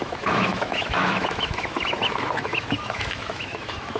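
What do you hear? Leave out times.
A brood of ducklings peeping, many short high calls overlapping.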